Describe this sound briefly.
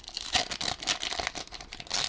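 Foil wrapper of a basketball trading-card pack being torn open and crinkled by hand.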